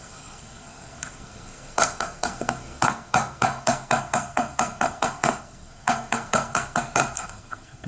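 Quick sharp taps of a soft-frog mould on a wooden skewer knocking against a plastic cup as it is dusted with baby powder, about three to four taps a second. They come in two runs with a short pause between and two last taps near the end.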